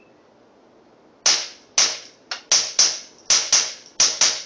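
Suppressed Ruger .22 pistol firing subsonic .22 rounds: about ten quick shots in a row, starting about one and a half seconds in. Each shot is a sharp pop with a short ringing tail.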